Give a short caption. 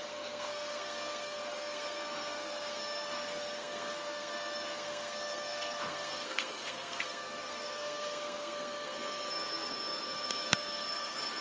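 Steady whine and hiss of a running electric motor, holding one pitch throughout.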